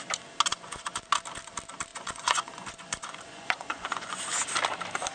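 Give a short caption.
Flathead screwdriver turning a screw out of the underside of an IBM 5251 keyboard: a dense run of small clicks and scrapes as the blade works in the screw slot.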